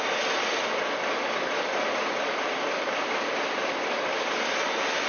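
Case 1845C skid loader's diesel engine running steadily at a constant speed, loud and even.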